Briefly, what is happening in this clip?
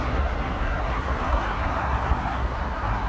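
Jet engines of a twin-engine widebody airliner on final approach and landing: a steady roar over a deep rumble, swelling and easing slowly.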